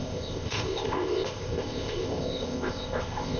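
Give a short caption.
Chickens clucking with a rooster crowing, among scattered sharp knocks.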